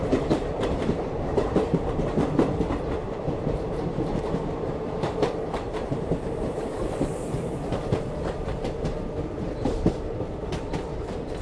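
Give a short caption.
Passenger train running on the rails: a steady rumble with the wheels clicking over rail joints.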